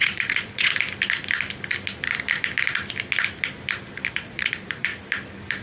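Mustard seeds spluttering in hot oil in a small tempering pan: a rapid run of sharp pops and crackles, several a second, throughout.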